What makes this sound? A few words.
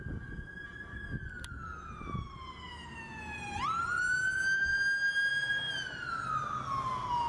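siren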